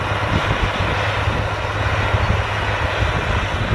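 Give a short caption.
Agco Allis 9785 tractor engine running steadily while it pulls a 16-row corn planter.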